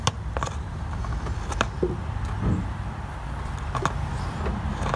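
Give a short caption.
Scattered small clicks and scrapes of a screwdriver and fingers working a rubber fuel-line grommet flush into a plastic gas tank, over a low steady hum.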